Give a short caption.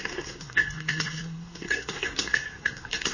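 Small glass bottles clinking and tapping against each other and the tabletop as they are handled, with liquid being poured into a glass flask.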